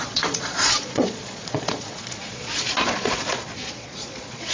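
Hot oil sizzling as squash fritters fry in a pan, broken by repeated sharp clicks and scrapes of a metal ladle against the pan as the fritters are lifted out.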